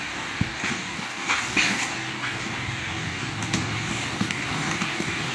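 Scissors cutting through packing tape on a cardboard box: a series of short crackles and snips over a steady background hum.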